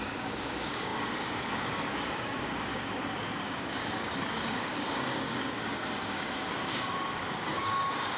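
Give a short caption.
Diesel semi tractor running as it backs a shipping-container trailer into place.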